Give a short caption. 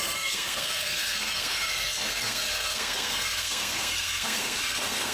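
Union Pacific Big Boy 4014 steam locomotive running past at close range, a loud, dense mechanical rush.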